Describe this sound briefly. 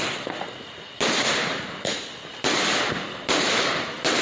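Consumer aerial fireworks firing close by in a loud series.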